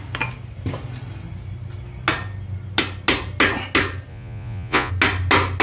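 Hammer blows on a socket being driven onto a stuck bolt at the water pump of an RB25DET engine: about fifteen sharp metallic knocks, spaced out at first and coming quicker near the end.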